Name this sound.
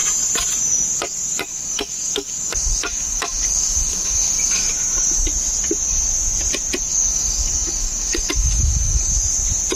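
machete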